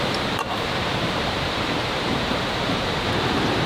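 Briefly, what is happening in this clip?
Steady rushing hiss of a portable gas stove burner.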